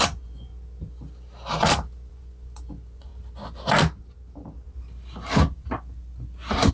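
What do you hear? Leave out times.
Victorinox chef's knife cutting through raw carrots and meeting a wooden cutting board.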